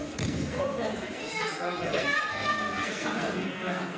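A single heavy thud of a body landing on the judo mats about half a second in, amid voices of people talking in a large hall.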